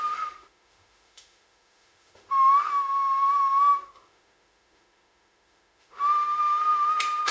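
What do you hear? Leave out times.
Small motor-driven propellers on a kinetic wall object.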